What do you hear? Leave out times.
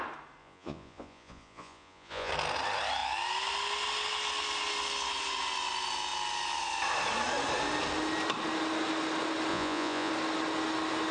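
Festool Kapex KS 120 sliding mitre saw.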